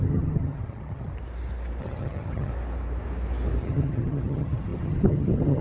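Wind buffeting the microphone: a steady low rumble with rough noise over it, growing louder near the end.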